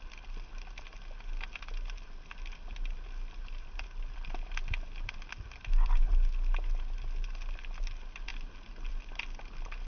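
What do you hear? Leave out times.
Underwater ambience: a steady low rumble of moving water with many faint scattered clicks and crackles.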